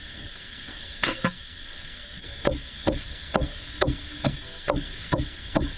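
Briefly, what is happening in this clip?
Cleaver blade chopping garlic against a wooden cutting board.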